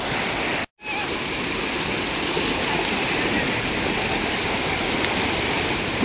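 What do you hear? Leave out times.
Steady rush of a river in full flood, its fast, turbulent brown water churning past.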